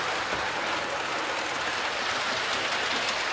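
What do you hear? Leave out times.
Model train running along the track: a steady rolling noise of the wheels on the rails and the locomotive's motor.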